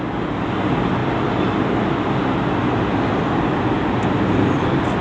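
Steady background noise, an even low rumble and hiss with no speech over it.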